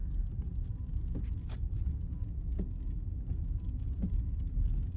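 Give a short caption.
Inside a moving car's cabin: a steady low rumble of engine and tyres on a rough, wet road, with scattered small clicks and knocks.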